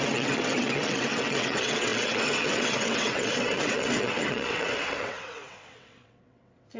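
Electric hand mixer with twin metal beaters whipping double cream in a glass bowl, running at a steady speed. It is switched off about four and a half seconds in and winds down over about a second.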